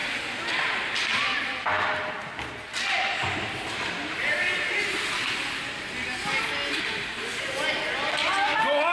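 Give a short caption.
Ice rink game sounds in a large echoing arena: a steady wash of skating, stick noise and spectators' voices.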